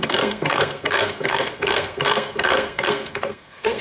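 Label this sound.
drill press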